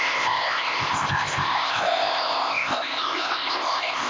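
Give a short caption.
Arena crowd during a netball match, a steady din with individual voices shouting above it, and thuds of the ball and players' feet on the court.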